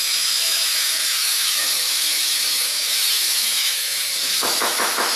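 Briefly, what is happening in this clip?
Handheld angle grinder grinding a small metal part, a steady high hiss of disc on metal.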